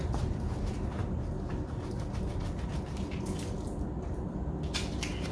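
Work gloves being pulled onto the hands: faint fabric rustles over quiet room tone, with a soft tick near the end.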